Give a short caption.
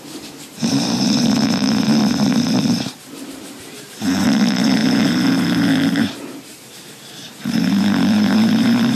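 Bulldog snoring in her sleep.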